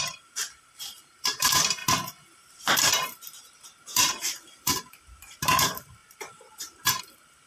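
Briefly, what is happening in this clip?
Popcorn kernels popping in a pan under a glass lid.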